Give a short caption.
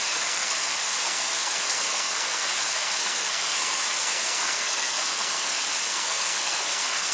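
Running water of a stream, a steady, even rush that does not change.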